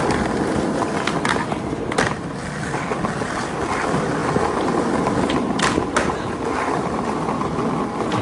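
Skateboard rolling on a paved sidewalk: a steady rumble of the wheels over the pavement, with sharp clicks now and then.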